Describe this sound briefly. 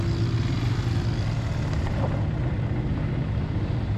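Quad bike (ATV) engine running under load as it rides over desert sand, its note rising and falling with the throttle.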